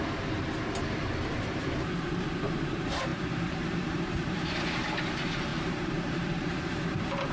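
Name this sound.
drill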